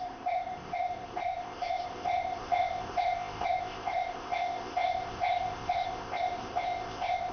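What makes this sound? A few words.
crossing bell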